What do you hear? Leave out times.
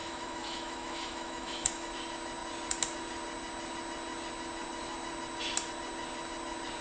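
Steady electrical hum and hiss holding several fixed tones, broken by a handful of short sharp clicks spread through it.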